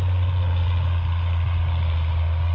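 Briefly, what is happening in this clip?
John Deere tractor engine running hard under heavy load, hauling a fully loaded lime spreader up a steep slope: a steady, loud low drone.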